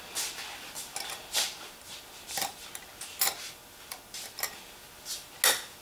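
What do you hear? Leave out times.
A metal spoon clinking and scraping against glass jars and bowls, and glass jars set down on a wooden table: scattered sharp clicks and knocks.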